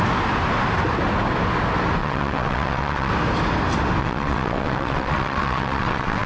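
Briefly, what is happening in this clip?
Steady, loud background noise, strongest in the low range, with no distinct events.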